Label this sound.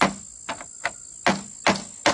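hammering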